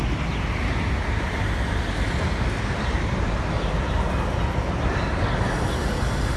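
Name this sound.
diesel locomotive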